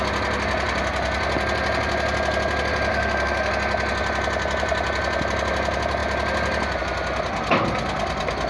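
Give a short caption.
Caterpillar crawler bulldozer's diesel engine running as the machine drives off a low-bed trailer and moves away along the road.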